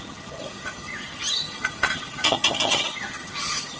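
A metal lid-lifter hook scraping and clinking against the ash-covered cast-iron lid of a camp oven as the lid is worked loose, with a few sharp clinks about two to three seconds in. Birds chirp briefly now and then.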